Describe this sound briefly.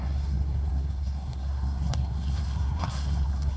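Engine of an old 1970s canal cruiser running steadily at low revs, a continuous low rumble.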